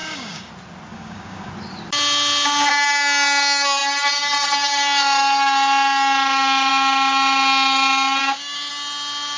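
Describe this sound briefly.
Makita cordless oscillating multi-tool plunge-cutting into a pine board.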